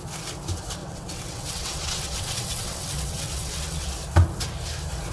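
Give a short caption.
Wooden rolling pin rolling out dough on a marble countertop: a steady back-and-forth rubbing, with scattered knocks of the pin against the stone.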